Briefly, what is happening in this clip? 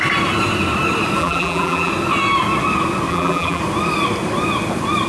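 Street ambience: a steady hum of traffic.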